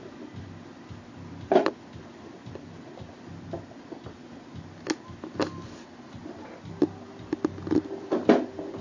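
Sharp knocks and clicks of hard plastic as a toddler handles a plastic ride-on toy: one about two seconds in, a pair around the middle, and several close together near the end.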